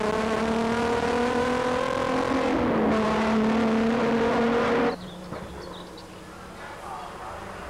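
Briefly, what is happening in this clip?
BMW 635 CSi race car's straight-six engine at racing speed. Its pitch climbs through each gear and drops sharply at the shifts and going into bends, about half a dozen times.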